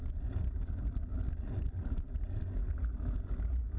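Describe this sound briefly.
Wind buffeting the microphone of a camera riding along on a cyclocross bike: a loud, steady low rumble, with faint ticks scattered through it.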